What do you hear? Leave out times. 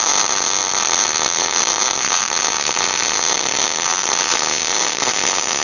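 MIG welding arc running an uphill cap pass on 3/16-inch steel plate, with .030 ER70S-6 wire and 75/25 argon-CO2 gas at 16 volts: a steady, even crackle and hiss, a good crisp arc.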